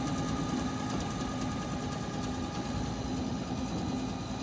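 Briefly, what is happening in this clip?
Gunite truck running, its engine and hydraulic drive giving a steady drone with a held tone while the rear conveyor chute is worked from the controls.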